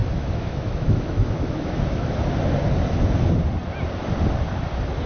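Strong wind rumbling on the microphone over the steady wash of ocean surf breaking on the beach.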